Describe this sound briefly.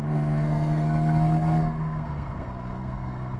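BMW E36 323i's 2.5-litre straight-six with stock exhaust, heard from inside the cabin, pulling up through the revs in several runs. The pitch drops at each gear change.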